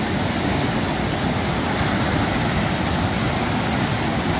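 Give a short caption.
River in flood pouring over a rocky weir and fish pass: a steady, deep rush of churning, muddy whitewater.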